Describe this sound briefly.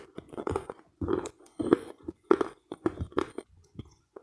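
Close-miked chewing of edible chalk-clay 'halva' (kaolin and clay), in irregular crunchy chews.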